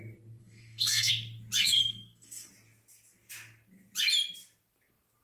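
Small cage finches calling in an aviary: short high chirps, with three clear calls about a half, one and a half and three and a half seconds in.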